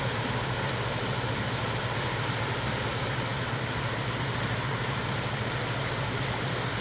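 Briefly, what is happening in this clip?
A steady, even engine drone with a constant low hum under it, unchanging throughout.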